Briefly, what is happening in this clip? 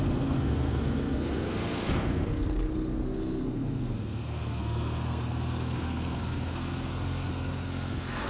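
Motorcycle-with-sidecar and car engines running as the vehicles drive up, with the engine pitch rising and falling.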